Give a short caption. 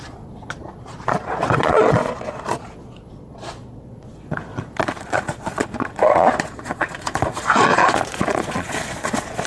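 Clear plastic shrink wrap being torn off a sealed trading-card hobby box and crinkled, in irregular bursts with short pauses, along with cardboard boxes being handled.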